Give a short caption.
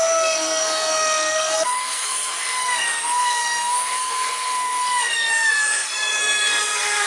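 Router in a homemade router table running with a steady high whine while a round-over (corner-rounding) bit cuts the corners of a long square wooden strip, with a rasping cutting hiss.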